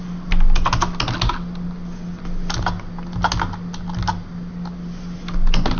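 Computer keyboard keys tapped in short, scattered runs of clicks, over a low steady hum.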